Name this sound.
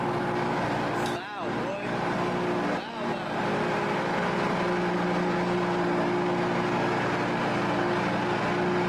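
car engine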